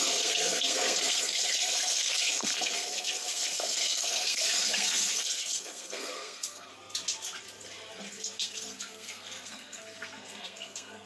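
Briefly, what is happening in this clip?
Shower spray running steadily over hair and shoulders as shampoo is rinsed out.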